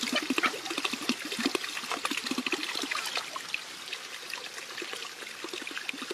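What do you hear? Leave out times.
Running water trickling and splashing.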